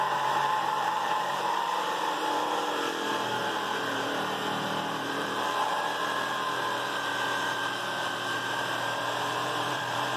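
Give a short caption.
Corded jigsaw running steadily while cutting a curve through a wooden board.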